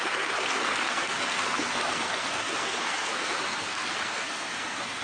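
Shallow water flowing fast over granite rock, a steady rushing noise with no pitch that eases slightly toward the end.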